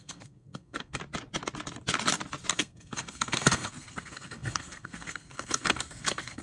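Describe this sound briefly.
A homemade paper blind bag wrapped in clear tape being handled and torn open: paper and tape crinkling and tearing in irregular bursts.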